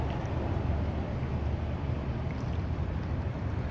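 Steady low rumble of outdoor background noise, with no clear single event standing out.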